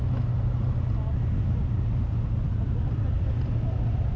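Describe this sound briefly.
Motorcycle ride: a steady low rumble of the engine and of wind buffeting the microphone.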